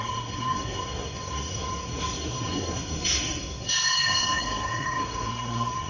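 A platform bell struck once about three and a half seconds in, ringing out with a clear metallic tone while the ring of an earlier strike fades at the start. Under it runs the steady low rumble of the waiting train, with a short hiss just before the strike.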